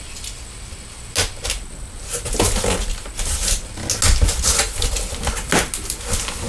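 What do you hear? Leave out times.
A large cardboard box being handled and opened: repeated knocks and thumps on the cardboard.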